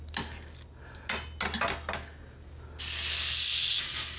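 A few metallic clinks of tongs and stainless cookware. About three seconds in, a beef tenderloin medallion goes into a hot stainless skillet and starts a steady sizzle of searing.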